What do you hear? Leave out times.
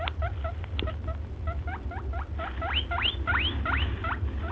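A small animal's rapid squeaky chirping.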